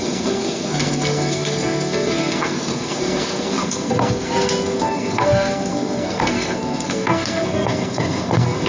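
Kitchen knife cutting through a block of konjac onto a wooden cutting board: sharp, irregular knocks of the blade meeting the board. They start about three and a half seconds in and come faster near the end, over a steady hiss.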